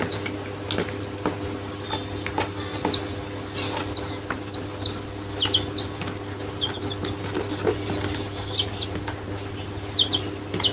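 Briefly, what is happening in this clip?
Young chicks peeping in quick runs of short, high chirps, with scattered sharp clicks over a steady low hum.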